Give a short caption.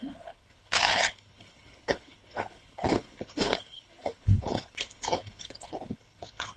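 Biting into and chewing a sandwich of white bread filled with Cheez-It crackers: quiet, irregular crunches of the crackers breaking between the teeth.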